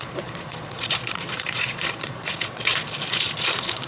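Shiny wrapper of a baseball card pack being torn open and crinkled by hand: a dense run of sharp crackles starting about a second in, loudest near the end.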